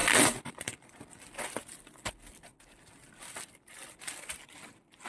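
Plastic courier packaging being opened by hand: a loud plastic rustle in the first half-second, then scattered crinkles as the clear plastic bag inside is handled.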